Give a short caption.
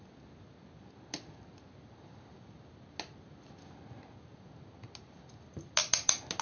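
Small scattered clicks and taps of an Eafengrow EF966 folding knife and a Torx screwdriver being handled during disassembly.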